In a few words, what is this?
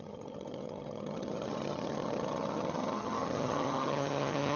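chainsaw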